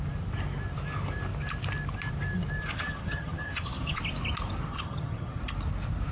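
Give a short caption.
Close-up eating of boiled snails: chewing and sucking the meat from the shells, with irregular sharp clicks and smacks throughout.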